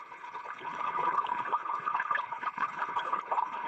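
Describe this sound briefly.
Scuba diver breathing through a regulator underwater.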